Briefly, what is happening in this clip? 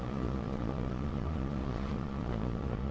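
Yamaha MT-09 Tracer's inline-three engine running at a steady road speed, a steady drone whose pitch steps up or down a few times, under a constant rush of wind and road noise.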